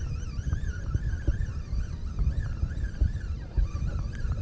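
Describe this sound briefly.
Penn spinning reel being cranked steadily to bring in a hooked trout, its gears giving a whir that wavers in pitch with the turns of the handle. Wind rumbles on the microphone underneath.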